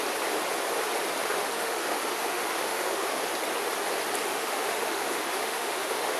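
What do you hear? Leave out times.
River water flowing, a steady, even rushing that does not change.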